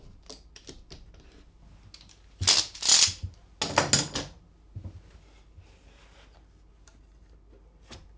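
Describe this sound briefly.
Plywood jig being handled.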